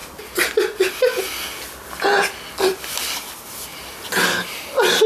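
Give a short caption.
A man sobbing in short, broken bursts, with catching breaths between them.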